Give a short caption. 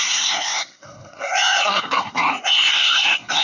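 Trapped wild boar squealing.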